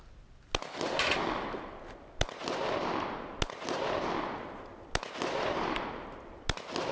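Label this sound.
handgun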